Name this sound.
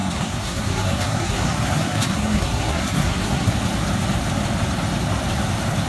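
combine harvester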